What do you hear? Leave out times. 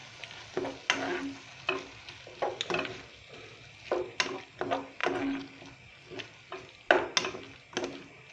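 Wooden spoon stirring chopped tomatoes and onions in a pot, irregular knocks and scrapes against the pot with a short ringing note, over a low sizzle of the vegetables frying in oil.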